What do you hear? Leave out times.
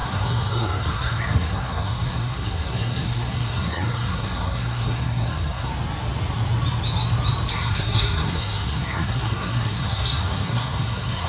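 Forest ambience: a steady, high-pitched drone of insects under a constant low rumble.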